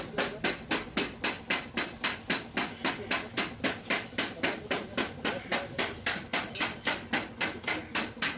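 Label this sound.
hammer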